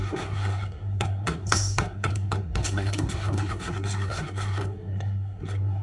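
Wire whisk scraping and clinking against a stainless-steel saucepan as thick chocolate sauce is whisked, in quick repeated strokes that ease off about four and a half seconds in. A low hum pulsing about twice a second runs underneath.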